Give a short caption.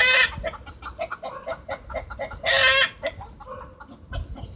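Chickens clucking in a quick run of short calls.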